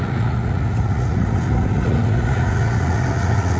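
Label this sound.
construction machinery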